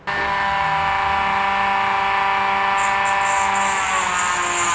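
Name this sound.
rotary tool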